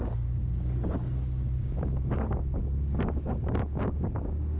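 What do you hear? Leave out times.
Low engine and exhaust rumble of a car driving slowly, picked up by a camera mounted on its rear, with many short knocks of wind buffeting on the microphone.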